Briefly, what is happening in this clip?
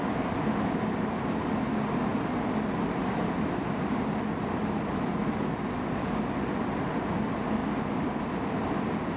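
SEPTA Silverliner IV electric railcar standing at the platform with its onboard equipment running: a loud, steady hum with a few held tones that does not change.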